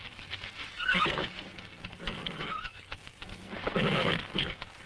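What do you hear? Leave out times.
A Camargue horse, the white stallion, whinnying and neighing over and over in terror as fire closes in. The calls come in about eight shrill, wavering bursts over a steady hiss of burning.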